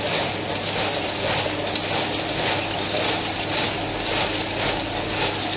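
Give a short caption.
Bosch countertop dishwasher running its wash: water sprayed from the rotating spray arm spatters steadily against the racks and stainless steel tub over the constant hum of the circulation pump, heard from inside the tub.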